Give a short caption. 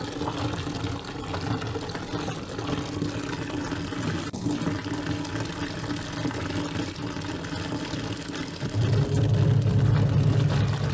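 Water running into the tub of a top-loading washing machine while curtains are pushed down into the soapy water.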